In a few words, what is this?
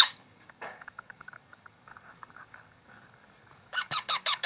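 parrot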